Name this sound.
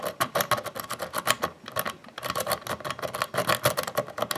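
lock pick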